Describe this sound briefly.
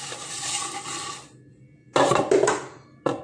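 Plastic parts of an electric food chopper being handled: the lid lifted off the bowl.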